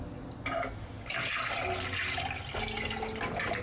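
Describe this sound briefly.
Kitchen handling of a delivered seafood hot pot.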